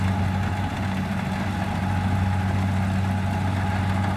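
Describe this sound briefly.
Kubota DC70 rice combine harvester's diesel engine running steadily with a low drone while the machine cuts and threshes rice.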